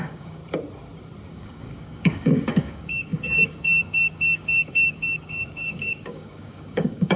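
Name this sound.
voltage detector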